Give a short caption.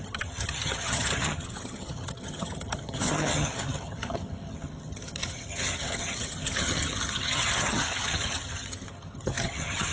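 Plastic shrink-wrap on cases of bottled water crinkling and crackling as they are handled, with a few sharp knocks.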